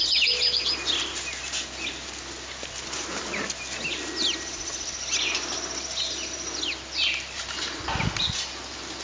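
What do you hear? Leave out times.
Outdoor birdsong.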